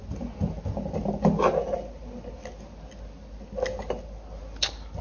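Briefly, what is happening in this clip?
Hands handling a rusty metal lantern and wires: irregular rubbing and scraping with scattered clicks and a few sharper knocks as the metal parts are moved and touched together.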